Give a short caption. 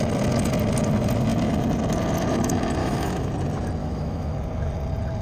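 Water running from two thin drain tubes into a stainless-steel sink and down the plughole, sped up eightfold: a steady rushing with small splashes.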